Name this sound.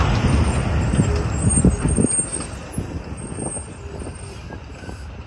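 train horn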